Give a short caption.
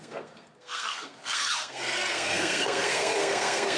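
Corded electric drill boring into the top edge of a washing machine cabinet.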